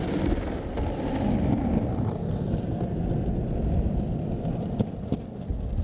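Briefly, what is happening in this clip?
Wind rumbling and buffeting on a camera microphone outdoors.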